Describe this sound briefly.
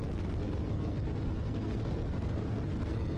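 Motorcycle engine running under way, its note climbing and dropping several times with throttle and gear changes. Wind rushes over the microphone in a few short gusts.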